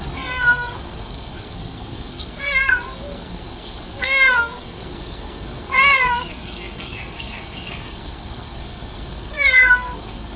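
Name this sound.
cat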